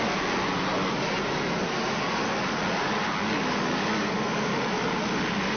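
A pack of motocross motorcycles racing around the track, several engines running loud together with their pitch rising and falling as the riders work the throttle.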